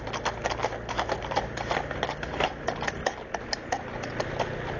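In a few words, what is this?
horse hooves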